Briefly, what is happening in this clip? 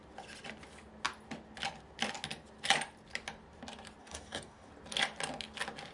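Irregular light metallic clicks and taps, some in quick clusters, from small engine parts and tools being handled on a workbench.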